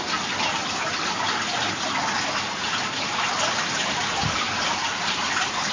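Steady hiss of running, splashing water, with no single event standing out; it cuts off suddenly near the end.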